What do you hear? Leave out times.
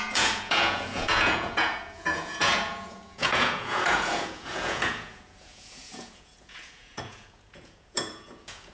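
Steel bracket plates of a hydro steering ram mount clanking and being knocked into place against a Dana 60 axle housing.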